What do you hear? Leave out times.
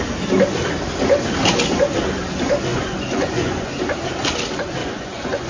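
Shiki 30MDFU flatbed label press running roll to roll: quick, even mechanical knocking.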